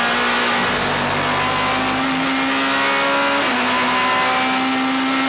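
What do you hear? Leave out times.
Toyota Auris S2000 touring car's engine, heard from inside the cockpit, pulling under throttle with its pitch climbing steadily.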